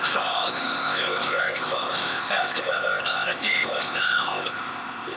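Stadium crowd noise: many voices shouting and cheering over one another, with short sharp noises now and then.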